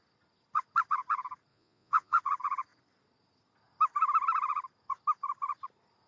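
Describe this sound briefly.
A series of animal calls in abruptly cut segments.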